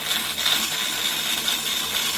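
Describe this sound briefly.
Hand-held die grinder with a burr cutting the cast-iron short side radius of a Vortec cylinder head port: a steady high-pitched grinding as metal is taken off.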